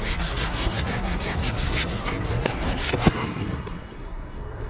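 A 13-metre fishing pole being shipped out, rasping rapidly as it slides over the pole roller and through the hands, ending with one sharp knock about three seconds in. Wind buffets the microphone underneath.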